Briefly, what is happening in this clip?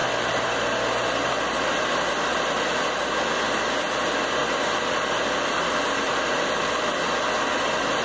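Dayton 3 hp single-phase electric motor running at full speed with a loud steady hum and whir.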